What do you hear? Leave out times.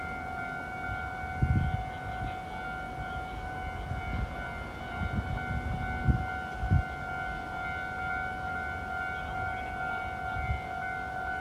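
Steady, unchanging electrical whine from stationary electric trains' onboard equipment, with a few low dull bumps here and there.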